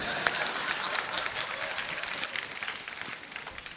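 An audience clapping, a dense patter of many hands that dies away over the few seconds.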